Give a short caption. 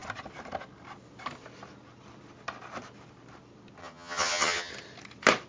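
VHS cassettes and a cardboard sleeve being handled: scattered plastic clicks and taps with light rubbing.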